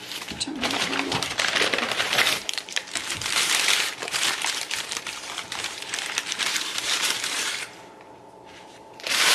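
McDonald's yellow paper sandwich wrapper being crinkled, unfolded and crumpled by hand in long stretches of crackling. There is a short lull about seven and a half seconds in, then a loud burst of crumpling near the end.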